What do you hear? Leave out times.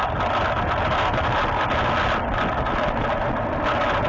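Loud, steady rushing noise of a human-powered aircraft rolling at speed along a runway: air rushing over the onboard camera's microphone, mixed with the rumble of the landing wheel on asphalt.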